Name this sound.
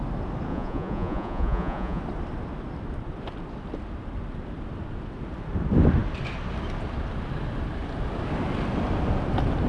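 traffic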